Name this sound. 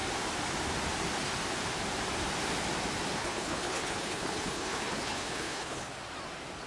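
ocean waves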